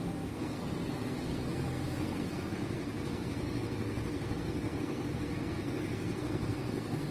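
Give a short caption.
Two-head CNY computerized embroidery machine running in production, its needles stitching with a steady, rapid mechanical chatter.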